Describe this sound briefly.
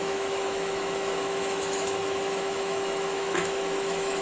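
A steady, unchanging motor-like hum with a hiss underneath, and a few sharp clicks of a knife against a steel plate as peeled potatoes are cut into quarters.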